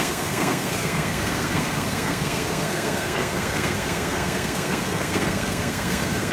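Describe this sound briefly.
Fully automatic sheet-fed square-bottom paper bag machine (ZD-QFP20) running in production.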